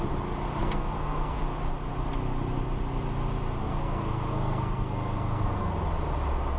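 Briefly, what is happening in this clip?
Subaru BRZ's flat-four engine running at track speed, heard from inside the cabin over steady road and tyre noise.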